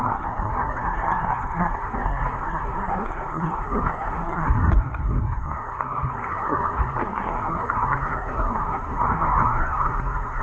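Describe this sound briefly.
Muffled underwater water noise picked up by a submerged camera in its housing: a steady rushing and gurgling of the sea.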